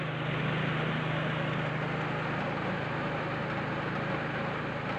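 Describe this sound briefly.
KD 820 Pro mini rice mill and its engine running steadily, with a constant hum and a dense mechanical noise.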